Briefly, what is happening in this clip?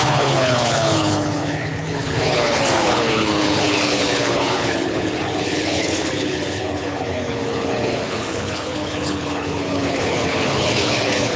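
A group of MotoGP racing motorcycles, 1000 cc four-cylinder prototypes, passing one after another, their engine notes overlapping and sweeping up and down in pitch as they rev through the gears.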